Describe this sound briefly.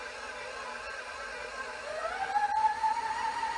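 KitchenAid stand mixer motor whining as its dough hook kneads pizza dough in the stainless steel bowl.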